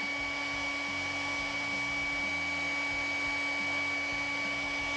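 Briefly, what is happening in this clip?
Handheld hair dryer running steadily: an even fan hiss with a constant whine on top. It is heating the plastic of stacked action figures to soften their joints so that hands, arms and boots can be popped off.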